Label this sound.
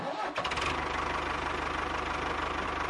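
engine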